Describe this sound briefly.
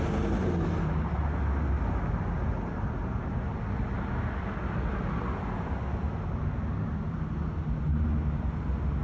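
City street traffic: a steady rumble of cars.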